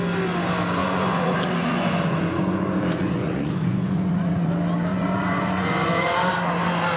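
Sports car engines running and revving as cars drive slowly past, with the revs rising and falling repeatedly, most around the middle to late part. A steady low hum runs underneath.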